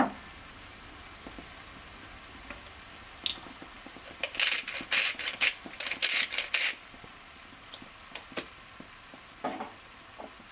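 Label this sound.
spice grinder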